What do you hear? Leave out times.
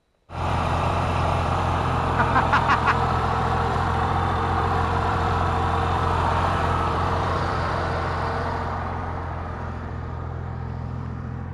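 Pickup truck driving with a small trailer in tow on a rough gravel and snow road.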